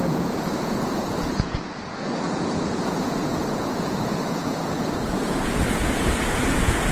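Steady rushing of creek water, with wind buffeting the microphone in a low rumble that grows stronger in the second half.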